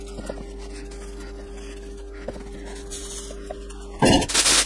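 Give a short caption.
A steady low hum with a few faint knife taps on a wooden chopping board.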